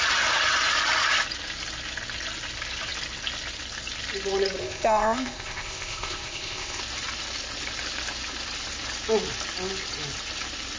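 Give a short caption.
Battered turkey pieces deep-frying in hot oil in a cast-iron skillet: a steady sizzling, bubbling hiss.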